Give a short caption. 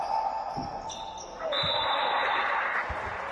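Basketball dribbled and bouncing on a sports-hall floor during play, repeated short knocks, with indistinct shouts from players and the bench echoing through the large hall.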